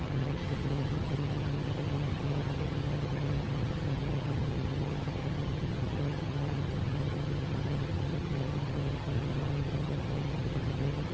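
Light aircraft's piston engine and propeller droning steadily in flight, heard inside the cockpit with the rush of airflow over the cabin. The engine note holds even throughout.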